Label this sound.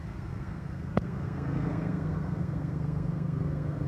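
motor vehicle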